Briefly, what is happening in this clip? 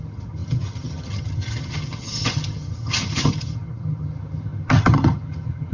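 A MacBook Air laptop being handled on a wooden desk: scattered clicks and taps with some rustling.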